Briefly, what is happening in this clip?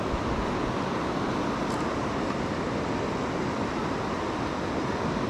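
Steady sea surf washing over a flat beach, mixed with wind buffeting the microphone.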